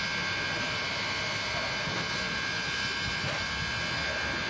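Steam locomotive standing at idle, giving off a steady hiss of steam with a constant high whistling tone. A brief click comes about three and a half seconds in.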